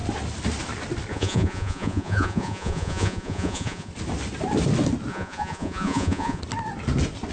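Young puppies whimpering and squeaking in many short, high, wavering calls while they play, with scattered clicks and knocks throughout.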